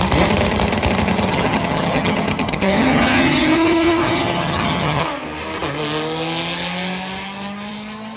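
Drag cars launching off the start line: engine pitch holds steady, then climbs, drops at a gear change about five seconds in, and climbs again while the sound fades as the cars pull away down the strip.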